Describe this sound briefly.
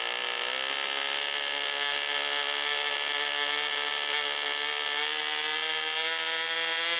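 Radio-control Fw 190 model airplane's small engine running, revved up from a lower speed and back down several times, so its pitch climbs, falls and climbs again.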